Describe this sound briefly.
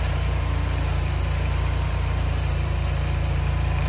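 A 23 HP Chinese mini skid steer's engine running steadily at high speed.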